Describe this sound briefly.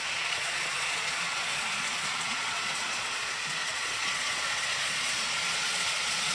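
Rivarossi HO-scale Big Boy model locomotive running on its track: a steady hissing whir of the motor and metal wheels on the rail.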